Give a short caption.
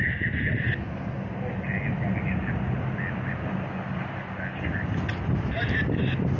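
Freight cars rolling slowly past on rails: a low, uneven rumble of wheels.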